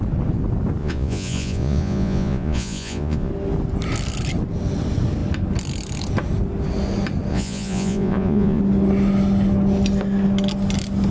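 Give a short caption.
Ratchet wrench clicking in short runs as it turns the nuts on the threaded rods of a homemade press, drawing a cutlass bearing into a propeller-shaft strut. A low steady hum comes and goes underneath.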